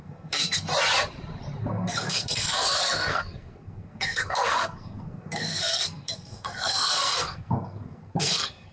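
A spoon stirring thick boiled urad (mash) daal in a metal pot, scraping against the pot in repeated strokes about once a second.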